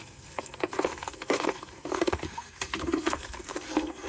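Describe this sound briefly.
Shallow muddy stream water sloshing and splashing as hands grope and dig underwater in the bank, with scattered sharp knocks.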